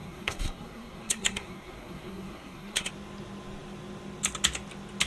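Computer keyboard keys typing in short, irregular clusters of clicks, entering an IP address, over a faint steady hum.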